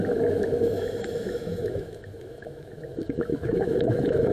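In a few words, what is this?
scuba regulator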